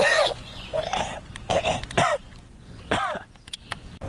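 A young man's voice making a series of short coughs and strained throat sounds, about five in four seconds: a staged death from a stab wound.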